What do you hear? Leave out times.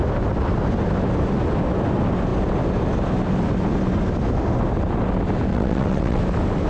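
Wind buffeting the microphone over the steady drone of a speedboat's engine and rushing water, the boat running at speed.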